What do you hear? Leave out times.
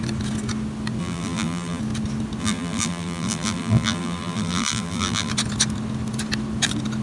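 Scissors snipping paper in scattered sharp clicks.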